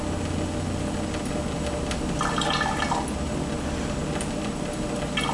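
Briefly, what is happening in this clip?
Thin stream of tap water trickling into a stainless steel sink.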